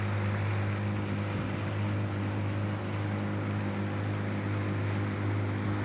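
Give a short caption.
Small motorboat's engine running at a steady cruising speed: a constant low hum, with wind and water rushing past the moving hull.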